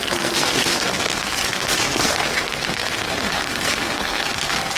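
Steady hiss of rain falling outdoors, with wet pattering.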